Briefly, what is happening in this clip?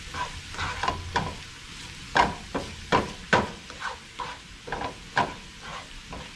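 Hot honey-lemon butter sauce sizzling softly in a skillet just after the burner is turned off, while a slotted spatula stirs and scrapes through it with repeated taps against the pan.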